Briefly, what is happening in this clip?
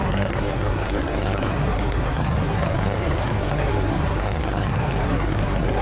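Rotax 582 water-cooled two-stroke twin engine and propeller of a Chinook Plus 2 ultralight running steadily in flight, heard from inside the cockpit as an even drone with air rushing past.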